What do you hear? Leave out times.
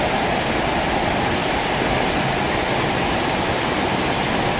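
Heavy rain pouring down, a steady rushing hiss.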